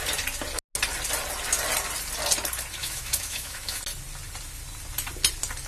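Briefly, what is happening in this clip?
Eggs frying in hot oil in a pan with onion, green chilli and garlic.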